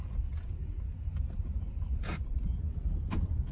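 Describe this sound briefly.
Steady low rumble of a moving car heard from inside the cabin.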